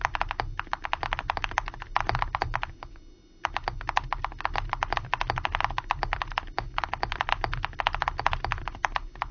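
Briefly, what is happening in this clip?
Continuous fast typing on a Velocifire Sun68 mechanical keyboard with JWick semi-silent linear switches, Cerakeys ceramic keycaps, a polycarbonate plate and full foam dampening: a dense stream of keystrokes, broken by a few brief pauses.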